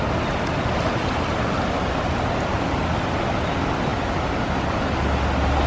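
Shallow river flowing over rocks, a steady rush of water around a person wading through it. A low wind rumble on the microphone comes in near the end.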